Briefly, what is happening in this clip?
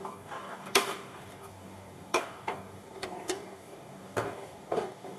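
Irregular sharp metallic clicks and knocks from hands and a screwdriver working on an induction sealer's steel conveyor bracket and rails while its screws are loosened, over a faint steady low hum.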